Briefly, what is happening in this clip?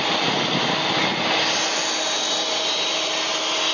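ShopBot CNC router spindle running steadily while the bit carves a 3D toolpath into MDF. A constant whine and hum sit over a wash of cutting and air noise.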